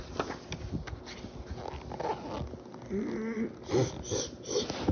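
A person making short dog-like mouth noises, imitating a dog licking, in a series of brief bursts with a short wavering voiced sound among them.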